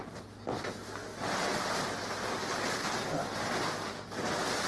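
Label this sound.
inflatable fabric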